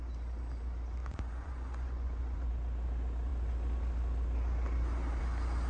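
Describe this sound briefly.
A car running, heard from the open cabin of a convertible: a low steady rumble that grows slowly louder, with a few faint clicks.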